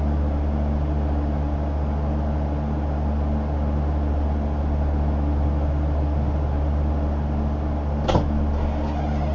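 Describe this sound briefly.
Steady low mechanical hum of room noise.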